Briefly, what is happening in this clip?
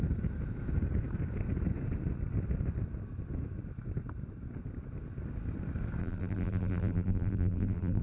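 Honda CB500 parallel-twin engine running at speed on track, under heavy wind rush over the camera's microphone.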